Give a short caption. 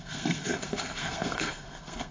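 Cardboard packaging being opened and handled.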